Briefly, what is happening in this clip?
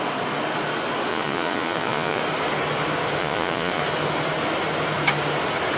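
Monarch T lathe running with its large faceplate spinning: a steady mechanical running noise over a low hum.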